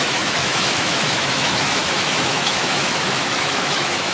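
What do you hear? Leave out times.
A heavy downpour of hail and rain, a steady rushing noise. After a short break, hailstones drum on a car's roof and windscreen, heard from inside the car as a dense run of sharp hits.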